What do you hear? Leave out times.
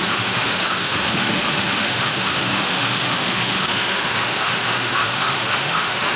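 Model trains running on a layout: a steady hiss of motors and wheels on track.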